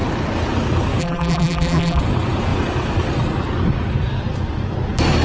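Steady outdoor rumble of idling buses. About four and a half seconds in it jumps suddenly to a louder, closer engine rumble.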